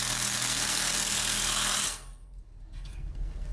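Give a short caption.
A cordless power tool running with a steady hammering rattle as it works a fastener hole or screw into the concrete wall at a pipe handrail's flange.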